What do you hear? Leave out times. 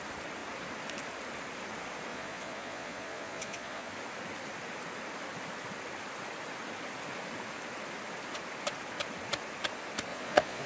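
Pestle pounding red chilies and herbs in a mortar.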